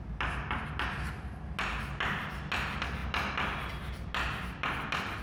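Chalk writing on a chalkboard: a quick run of taps and scratches, about three strokes a second.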